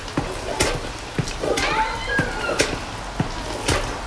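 A wooden spatula stirring thick, soft-cooked rice in a large aluminium pot, with soft knocks and squelches about twice a second. Around the middle comes a short, wavering high-pitched cry.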